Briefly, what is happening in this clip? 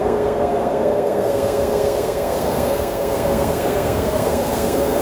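Kawasaki C151 metro train running along the track, heard inside the passenger car: steady wheel-and-rail rumble with the hum of its permanent-magnet synchronous traction motors.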